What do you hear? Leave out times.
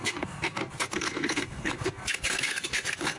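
Hands handling hard plastic organizer bins and the items going into them: a dense run of sharp clicks, taps and scrapes.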